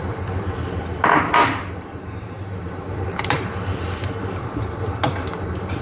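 Ladle clinking against a steel cooking pot while stirring rice into the broth: two sharp knocks about a second in, then two lighter taps later, over a steady low hum.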